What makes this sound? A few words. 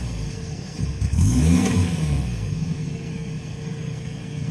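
car engine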